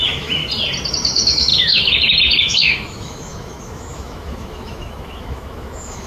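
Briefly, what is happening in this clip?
A songbird singing two phrases of rapid repeated high notes.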